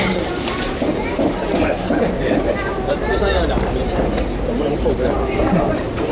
Leuven, Belgique - Cobblestones
Many old streets of Leuven are made with cobblestones. Sound of bags on it, and after, a walk inside the market place.
Leuven, Belgium, 13 October 2018